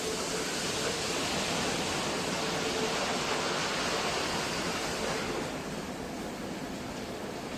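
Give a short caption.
Coal pouring from a rapid loading system's chute into a rail wagon.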